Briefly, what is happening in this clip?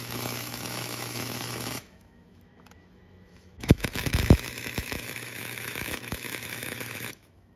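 Wire-feed (MIG) welder tack-welding steel bumper plates: two runs of crackling arc.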